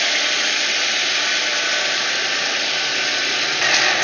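Racing hydroplane engine running steadily and loudly, with a louder, rougher stretch near the end.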